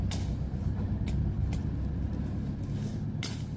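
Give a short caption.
Machete chopping weeds and grass.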